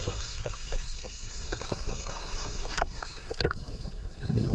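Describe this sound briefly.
Underwater camera audio of scuba diving.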